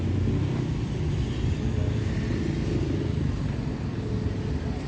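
Street traffic: car and motorbike engines running at low speed in slow traffic, a steady low engine sound.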